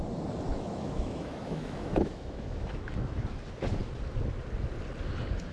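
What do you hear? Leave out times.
Breaking surf and foaming whitewater rushing around a longboard as it is pushed out through the shallows, with wind rumbling on the microphone.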